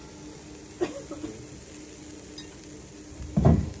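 A metal spoon clinking on a ceramic plate as diced pumpkin is spooned onto it: a sharp clink about a second in, then a heavier knock and clatter near the end.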